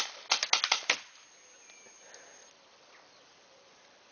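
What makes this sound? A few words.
paintball marker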